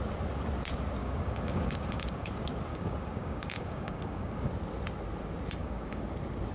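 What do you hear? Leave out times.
Open fire crackling as a hanging wedding dress and the brush beneath it burn.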